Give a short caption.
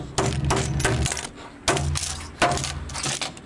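Hammers smashing small plastic objects on a wooden table, with clinks and clatter of breaking pieces.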